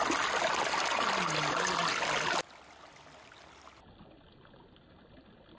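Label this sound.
stream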